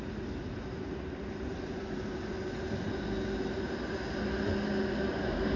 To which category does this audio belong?
Sound effects > Vehicles